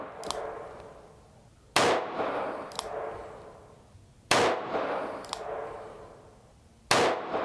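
Taurus 942M .22 Magnum revolver with a 3-inch barrel firing CCI Maxi-Mag rounds: three sharp shots about two and a half seconds apart. Each shot trails off in a long echo, with a fainter sharp crack about two-thirds of a second after it.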